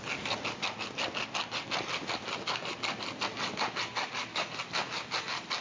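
Hand-twisted seasoning mill grinding over a cast iron pan: quick, rhythmic crunching strokes, several a second, as the mill is turned back and forth.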